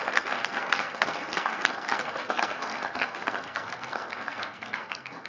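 Audience applauding, the clapping dense at first and thinning and fading toward the end.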